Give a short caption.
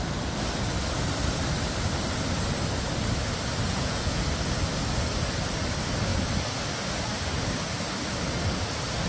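Large glacier-meltwater waterfall rushing down rocky tiers, heard close to its base as a loud, steady wash of falling water.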